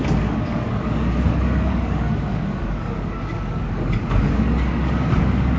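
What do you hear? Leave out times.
Wheel loader's diesel engine running steadily, with a few sharp clanks as the lowered steel bucket scrapes through dirt and rubbish.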